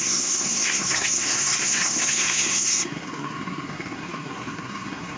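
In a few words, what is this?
air compressor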